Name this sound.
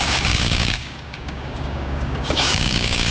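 cordless ratchet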